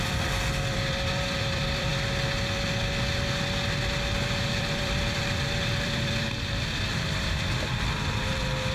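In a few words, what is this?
motorcycle engine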